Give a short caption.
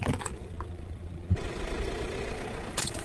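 Car idling with a steady low engine hum while its tire rolls over a series of objects on asphalt, among them a pair of plastic sunglasses; sharp cracks and snaps come in short clusters at several points as brittle items break under the tire.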